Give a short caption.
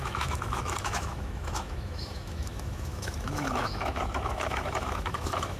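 Loose gravel crunching and rattling with scattered clicks of stones, as plastic toy trucks are moved over it and a plastic toy shovel scrapes and scoops into it.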